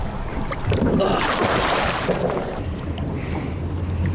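Water sloshing against a boat's hull with wind on the microphone, and a brief rush of splashing about one and a half seconds in from a hooked goliath grouper held at the surface alongside. A low steady hum runs through the second half.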